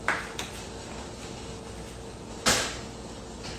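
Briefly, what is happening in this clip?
Kitchenware handled at a stovetop: a few sharp knocks and clinks.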